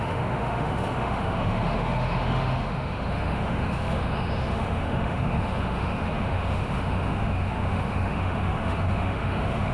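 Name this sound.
jet engine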